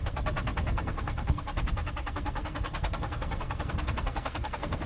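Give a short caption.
Gartell Light Railway No.6, a 2 ft gauge 0-4-2 tank steam locomotive, working as it approaches: a rapid, even beat that slowly grows louder over wind rumbling on the microphone.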